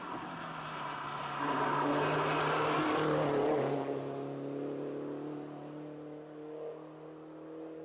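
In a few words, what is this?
car engine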